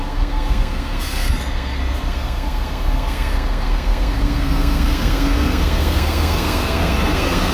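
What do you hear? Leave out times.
Hong Kong double-decker tram running along its street track, heard from on board.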